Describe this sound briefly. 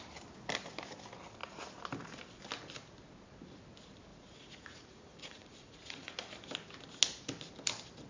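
Kraft paper crinkling and rustling as it is folded and creased by hand: faint, scattered crackles.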